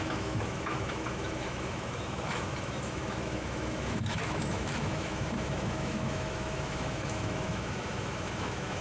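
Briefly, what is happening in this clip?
Compact tracked excavator's diesel engine running steadily while the steel bucket digs in a rocky ditch, with scattered clanks and knocks of the bucket on stones.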